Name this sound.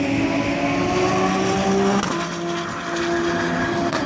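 race car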